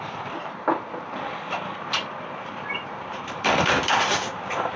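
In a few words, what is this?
knocks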